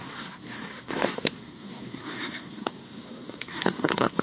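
Handling noise as a wafer is dipped into a paper bowl: a few sharp clicks and light taps, two together about a second in, one near the middle, then a quick cluster near the end.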